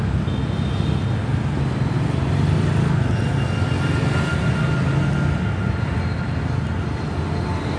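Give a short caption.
Steady road-traffic noise: a low, even rumble of city vehicles.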